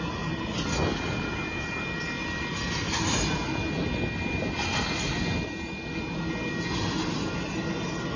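Kansas City Southern de Mexico double-stack intermodal freight train passing close by: a steady rumble and clatter of the container well cars rolling over the rails.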